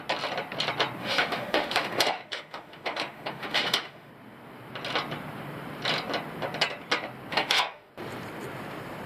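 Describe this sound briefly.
Hand socket ratchet wrench clicking in repeated quick bursts, with clinks of metal tools, as a bolt is tightened.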